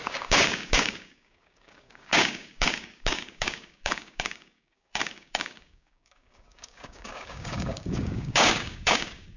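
9mm pistol fired rapidly in pairs, about a dozen sharp shots with each pair half a second or less apart, and a gap of about three seconds between the sixth pair and the last pair.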